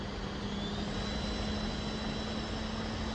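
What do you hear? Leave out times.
Turbocharged car accelerating: the engine note climbs together with a loud jet-like turbo whine that rises to a very high pitch.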